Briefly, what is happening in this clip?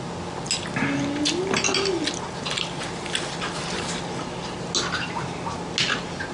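Fork and spoon clicking and scraping against a ceramic plate at irregular moments while a man chews his food.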